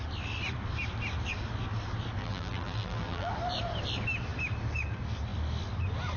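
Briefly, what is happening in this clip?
Birds calling.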